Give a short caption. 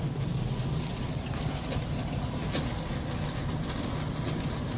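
Large-scale (G-scale) Aristo-Craft model train running on brass track: a steady electric motor hum with the wheels clicking over the rail joints.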